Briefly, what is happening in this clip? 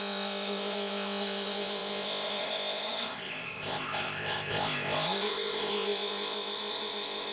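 Stihl MS291 two-stroke chainsaw held at full throttle, cutting through a small oak log. Its pitch stays steady while it cuts.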